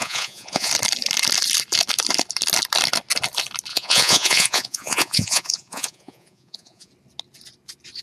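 Foil trading-card pack being torn open and crinkled by hand: a dense run of rips and crinkles lasting about six seconds, then it stops.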